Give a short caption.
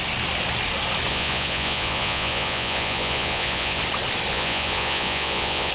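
Water running and splashing steadily in a garden pond, with a low steady hum underneath.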